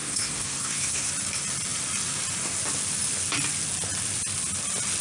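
Mustard paste and garlic-chilli paste frying in hot mustard oil in a kadhai: a quiet, steady sizzle, with a couple of faint clicks.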